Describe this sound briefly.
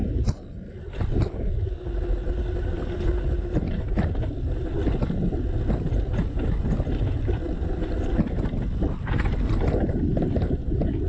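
Yeti SB 4.5 mountain bike descending a dirt trail at speed: a constant low wind rumble on the camera microphone, with tyre noise and frequent knocks and rattles of the bike over bumps.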